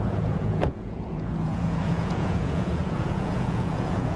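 Car engine idling steadily, with one sharp knock about a second in.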